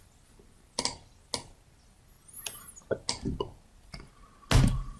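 Scattered computer mouse and keyboard clicks: a few single clicks, then a short quick run, and one much louder click about four and a half seconds in.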